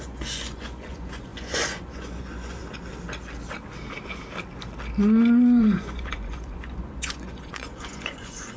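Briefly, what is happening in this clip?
A person chewing a large mouthful of chive bibimbap, with small wet mouth sounds.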